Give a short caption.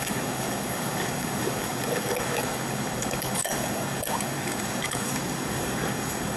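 Scattered light metallic clicks and taps from small tools and parts as a scooter carburetor is taken apart, irregularly spaced.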